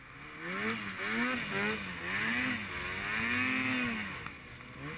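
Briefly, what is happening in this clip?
Snowmobile engine revved in short throttle bursts, its pitch rising and falling with each, working the sled through deep powder snow.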